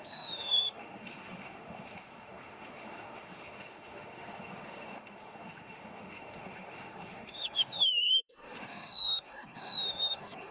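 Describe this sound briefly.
Golden-bellied gerygone (remetuk laut) singing a run of high, thin whistled notes, many sliding downward.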